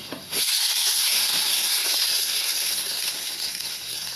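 Batter pancake with vegetables sizzling in hot oil on a frying pan just after being flipped with a spatula. The sizzle starts loud about half a second in and slowly dies down.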